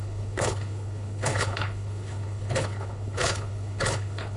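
Chef's knife chopping whole almonds on a bamboo cutting board: about six separate sharp chops, a little under a second apart. A low steady hum runs underneath.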